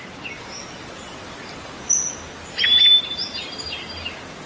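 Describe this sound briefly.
Wild birds chirping and singing over a steady outdoor background hiss.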